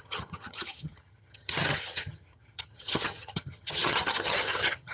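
Pages of a thick paperback book being flipped and riffled by hand: a run of papery flicks and rustles, loudest about four seconds in.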